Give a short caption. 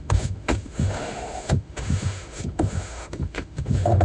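Hands pressing and rubbing a sheet of cardstock flat against a wooden tabletop, with irregular paper rustles and small taps as the glued cover is positioned and smoothed down.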